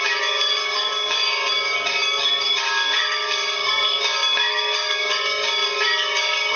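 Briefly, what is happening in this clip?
Orthodox church bells rung by a bell ringer pulling the clapper ropes by hand, several bells sounding together in a fast peal that carries on without a break.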